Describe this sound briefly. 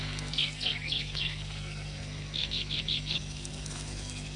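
Rainforest birds calling.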